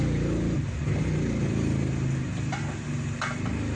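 A motor engine running with a low hum whose pitch rises and falls, and one sharp click about three and a half seconds in.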